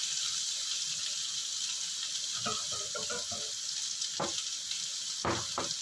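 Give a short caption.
Oil sizzling steadily in a wok as cubed tempe, eggplant, dried anchovies and spices fry until fragrant. Scattered short knocks of a wooden spatula against the wok come in as the food is stirred.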